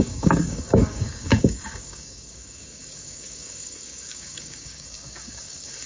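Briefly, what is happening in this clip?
Scattered clinks and scrapes of spoons and forks against ceramic plates and a clay serving bowl as food is dished out.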